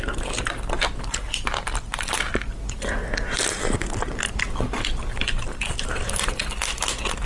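Cooked Chinese mitten crab shell and legs cracking and crunching as they are snapped apart by hand and bitten, with chewing in between; many sharp, irregular cracks.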